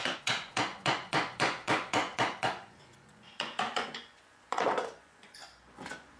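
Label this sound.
mallet and gouge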